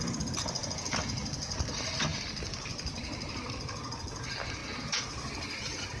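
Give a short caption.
5-inch gauge miniature locomotive running along its track: a low rumble and a steady high whine.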